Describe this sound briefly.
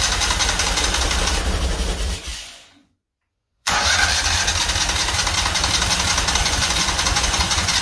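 Kohler CH18 air-cooled V-twin engine running steadily after a head gasket replacement.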